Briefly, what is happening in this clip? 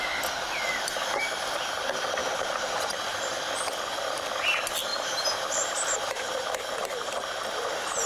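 Outdoor ambience: a steady hiss with short bird chirps scattered through it, and faint clicks of forks against a tray as cooked food is pulled apart.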